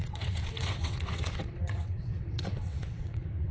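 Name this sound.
paper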